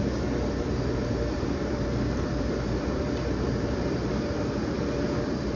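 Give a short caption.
Commercial clothes dryers running, their drums tumbling loads of clothes: a steady mechanical drone with a constant hum in it.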